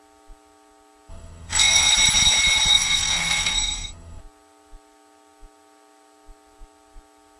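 A bell rung rapidly for about two seconds, a quick run of clapper strikes with a bright, sustained ring, used to call the room to order before the service.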